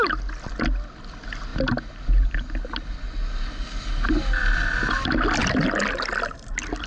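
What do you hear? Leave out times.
Water sloshing and slapping against a GoPro Hero 9 held at the surface in its waterproof housing, a jumble of small splashes and gurgles.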